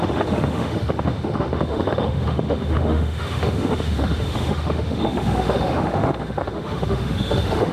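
Wind rumbling on the microphone of a moving motorbike, over the motorbike's engine running, with other motorbikes passing close by.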